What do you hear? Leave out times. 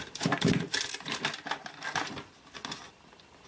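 Irregular clicks, snaps and rattles of a docking station's spring-loaded metal and plastic latch mechanism being worked by hand.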